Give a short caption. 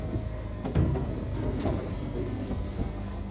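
Heavy earthmoving machinery.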